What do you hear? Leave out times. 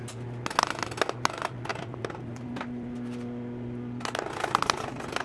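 Exhaust header springs being stretched and hooked onto the pipe joints with a spring-puller tool: two bouts of metallic clicks and scraping.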